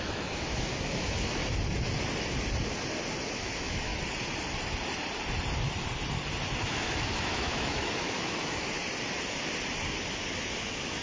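Surf breaking and washing up on a sandy beach: a steady rush of waves, swelling a little louder twice.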